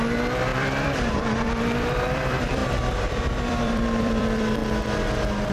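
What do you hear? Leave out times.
Lancia Delta S4 Group B rally car's turbocharged and supercharged four-cylinder engine running under steady load on the road.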